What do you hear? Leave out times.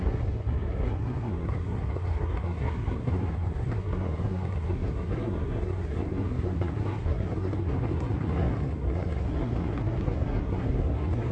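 A 15 hp tiller outboard motor running flat out on a small rigid-hull inflatable at planing speed, with wind buffeting the microphone.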